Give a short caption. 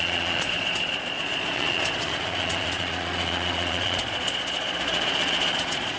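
Two GE diesel-electric locomotives, narrow-gauge and working together, running as they move slowly past. There is a steady low engine hum under a steady high whine, with scattered light clicks.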